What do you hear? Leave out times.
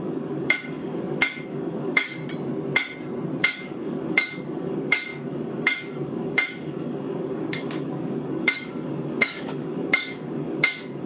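Hammer blows on a round steel bar laid across a hot steel block on an anvil, driving the bar in to form the groove of a bottom swage.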